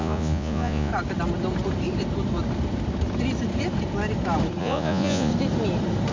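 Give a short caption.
Small SUV's cabin noise: the engine and tyres on a rough, snow-covered dirt road, a steady low rumble heard from inside the car.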